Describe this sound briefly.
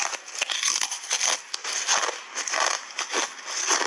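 Hard frozen cola ice bars coated in matcha powder being bitten and chewed: a dense, continuous run of sharp, brittle crunches.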